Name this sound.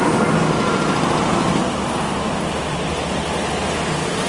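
truck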